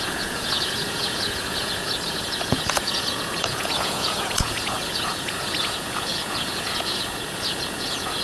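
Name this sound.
bird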